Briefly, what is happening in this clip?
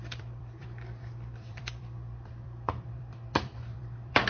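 Trading cards being handled and sorted: faint scattered rustles and light clicks of card stock.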